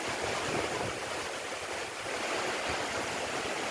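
Swat River in flood, its fast muddy water rushing steadily below the bridge.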